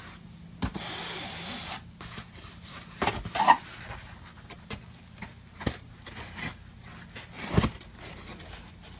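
Cardboard hat box and paper being handled: a short stretch of paper rustling about half a second in, then scattered soft knocks and taps as the box and its insert are moved, the loudest around the middle and near the end.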